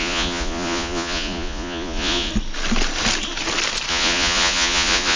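Dry leaf litter rustling and crackling irregularly, with a couple of soft thumps near the middle.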